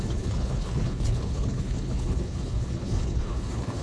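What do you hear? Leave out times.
Heavy rain pelting a car's roof and windshield, heard from inside the cabin while driving, over a steady low rumble of engine and road noise.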